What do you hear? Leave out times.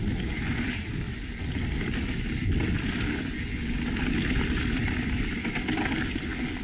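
Mountain bike riding along a dirt forest trail, heard as rumbling wind and rattle on the camera's microphone with scattered knocks, over a steady high-pitched hiss.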